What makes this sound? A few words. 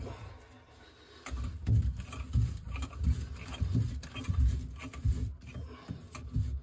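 drain pipe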